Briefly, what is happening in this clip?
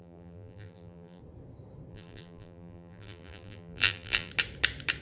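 Plastic toy stethoscope being handled, its hard plastic parts clicking and clacking.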